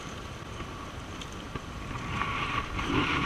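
Sea water surging and washing through a rocky channel. It swells louder about halfway through.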